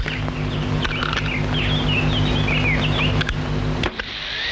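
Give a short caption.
Electric shaver buzzing steadily as it is run over a beard, with high chirps over the buzz.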